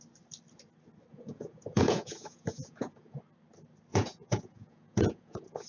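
Folding knife cutting open the wrap and seal of a cardboard trading-card box: scratchy slicing and scraping, with four sharp knocks as the knife and box are handled.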